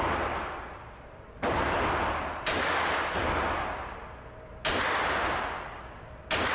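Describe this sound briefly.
Pistol fired shot by shot in an indoor shooting range.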